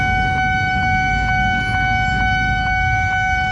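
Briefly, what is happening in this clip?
Railway level-crossing warning alarm sounding one steady, unbroken high tone while the barrier is down, over the low rumble of idling motorcycles and road traffic.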